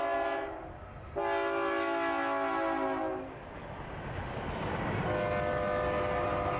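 Diesel locomotive air horn sounding as a GE AC44CW passes close: a blast that fades out about half a second in, then a loud second blast whose lower notes drop in pitch as the locomotive goes by. After it come the rumble of the locomotive and the loaded rail cars rolling past, with another steady chord of tones from about five seconds in.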